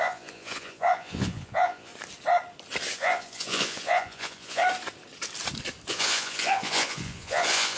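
A dog barking over and over, about ten short barks at a steady pace of roughly one every two-thirds of a second. Dry leaves rustle underfoot, mostly near the end.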